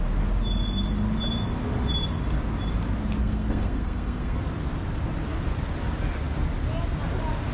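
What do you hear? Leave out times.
Steady rumble of city road traffic, cars and buses running past.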